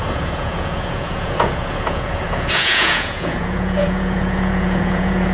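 A semi truck's air system lets out a loud hiss about two and a half seconds in, fading over most of a second, over the low steady rumble of the truck. Just after the hiss a steady low hum starts up and keeps going.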